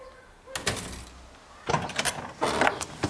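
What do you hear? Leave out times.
Knocks and thuds.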